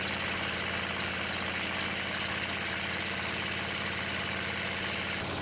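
Boat motor running steadily at speed, with water rushing past the hull; the sound changes about five and a half seconds in, the rushing hiss dropping away.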